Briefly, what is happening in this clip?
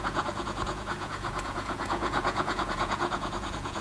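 Wooden edge burnisher rubbed rapidly back and forth along the top edge of a veg-tan leather wallet: a steady, fast, scratchy rubbing as the edge is burnished smooth, swelling a little louder in stretches.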